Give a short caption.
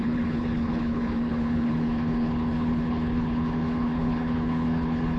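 Kawasaki B1's single-cylinder two-stroke engine running at a steady, unchanging speed while cruising, heard from the rider's seat.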